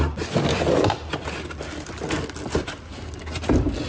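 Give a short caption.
Unpacking noises: a molded paper-pulp packaging insert scraping and knocking against the cardboard box, plastic wrapping crinkling, and the plastic and metal parts of a Magic Bullet blender set being handled and set down on a table, in irregular bursts with sharp clicks.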